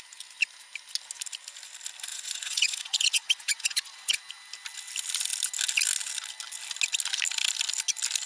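Small clicks and scrapes of hand-fitting a wooden pivot leg under a keyboard, with a few short squeaks about two and a half to three and a half seconds in.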